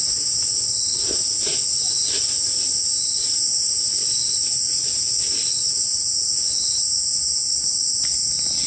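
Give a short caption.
Steady high-pitched insect chorus, a continuous shrill drone.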